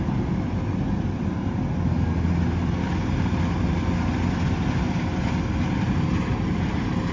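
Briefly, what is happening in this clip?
Kubota DC-105X combine harvester running steadily while cutting rice: a constant diesel engine hum with a steady held tone above it.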